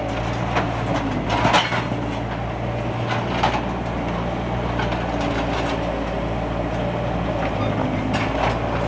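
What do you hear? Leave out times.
Skid-steer loader's engine running steadily as the machine breaks up and scrapes old asphalt paving, with repeated sharp knocks and cracks of asphalt slabs and debris.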